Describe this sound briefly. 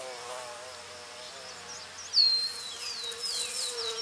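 Honeybees buzzing close by, the hum wavering in pitch and swelling as bees pass.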